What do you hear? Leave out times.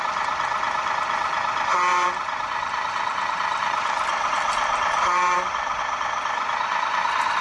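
Radio-controlled model Peterbilt truck driving toward the listener, a steady whine that grows louder as it comes closer.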